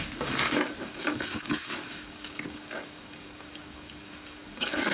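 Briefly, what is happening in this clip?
Scattered light clicks and taps of a soldering iron and a metal pick against a Telecaster's metal control plate and blade-switch terminals while a wire is soldered on. A faint steady hum runs underneath.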